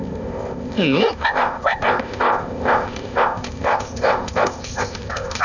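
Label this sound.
dog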